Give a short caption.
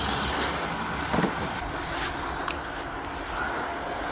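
Metal bar chipping and scraping at packed snow and ice around a car's tire: several sharp clinks and scrapes, spaced irregularly.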